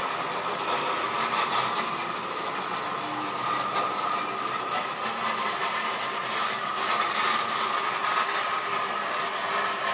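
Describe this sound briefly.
Tri-ang or Lima model railway trains running on the track.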